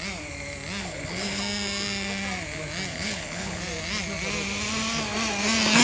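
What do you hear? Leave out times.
Small glow-fuel engine of a vintage 1/8-scale Todoroki Road Ace radio-controlled car running hard, its pitch rising and falling as the car speeds up and slows.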